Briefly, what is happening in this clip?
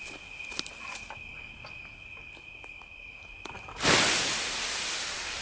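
Crickets chirring steadily at night, with a few faint crackles from the campfire embers.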